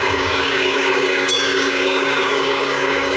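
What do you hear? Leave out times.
Steady crowd noise filling a boxing arena, an even din with no voice standing out.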